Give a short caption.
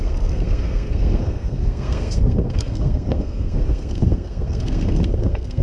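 Wind buffeting the microphone of a camera riding on a mountain bike, over the crunch of tyres on a dry dirt trail and frequent short knocks and rattles as the Yeti SB6 bike runs over bumps.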